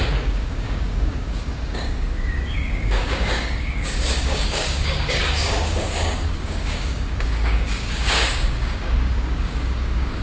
cologne, mainzerstr, altenpflegeheim, küche
soundmap: köln/ nrw
küchenarbeit im altenpflegeheim mainzerstr, mittags - geschirr und teller geräusche dazu strassenverkehr
project: social ambiences/ listen to the people - in & outdoor nearfield recordings